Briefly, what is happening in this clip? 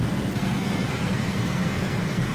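Heavy rain falling on a car's roof and windshield, heard from inside the cabin, over the steady low hum of the idling car.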